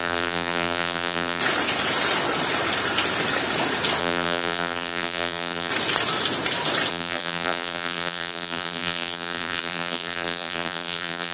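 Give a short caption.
Steady rain pattering on leaves and a wall, with water streaming and dripping off the foliage.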